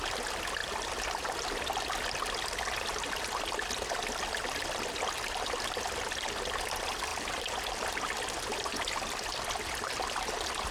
Soundscapes > Nature
MGRec-04 BROOKE - TRICKLING MS CHARLEVOIX
Small stream in Charlevoix, Quebec, Canada. RSM-191, SoundDevice 722.